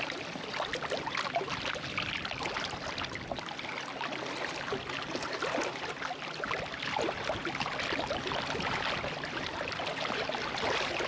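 Small waves lapping and splashing against shoreline rocks, a steady wash of water broken by many small, irregular splashes.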